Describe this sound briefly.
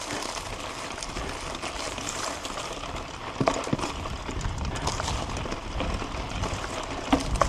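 Mountain bike riding over a rough dirt trail: steady tyre and wind noise with frequent rattling clicks and knocks from the bike.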